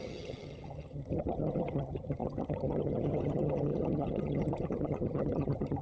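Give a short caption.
A scuba diver breathing through a regulator underwater: a short hissing inhale.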